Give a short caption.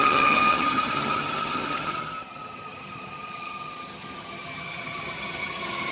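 Electric S-Bahn multiple unit running past, its traction motors whining with tones that rise slightly, over wheel and rail rumble.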